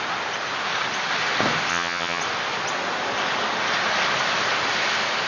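Steady outdoor ambient hiss, a mix of light wind, water and distant traffic, with a few faint short high chirps and a soft knock about one and a half seconds in.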